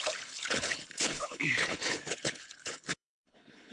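Water splashing and dripping in an ice-fishing hole as a lake trout is let back in, a run of irregular wet splashes and drips that stops abruptly about three seconds in.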